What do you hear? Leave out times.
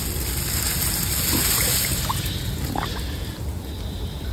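A pike being slid off flattened reeds back into a small river.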